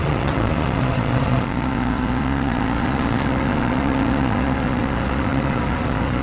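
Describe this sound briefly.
Bucket truck's engine and hydraulic boom running steadily as the aerial bucket is raised, with a steady hum.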